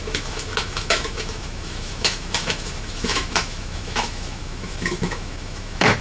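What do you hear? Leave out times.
Cardboard toy box and its card insert being handled: scattered light clicks and rustles.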